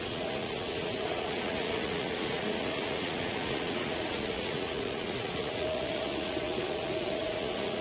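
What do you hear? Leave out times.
Steady hum and rush of running machinery, with a faint whining tone that comes and goes.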